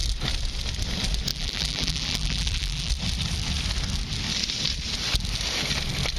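Skis sliding and scraping over packed snow, a continuous hiss full of small crackles, with wind rumbling on a camera microphone mounted close to the skis.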